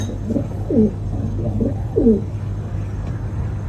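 Young crow giving a few soft, low calls in quick succession over the first two and a half seconds.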